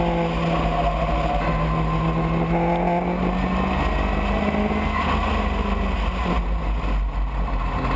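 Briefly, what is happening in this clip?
Open-cockpit sports racing car's engine heard from on board at racing speed, its revs rising and falling several times through the corners over a steady low rumble.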